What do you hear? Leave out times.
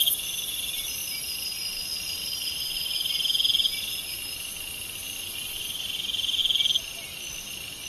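Insects calling in chorus.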